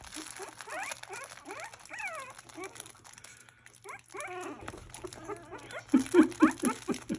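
Newborn Havanese puppies squeaking and whimpering: thin cries that slide down in pitch, then a run of louder, lower short cries from about six seconds in.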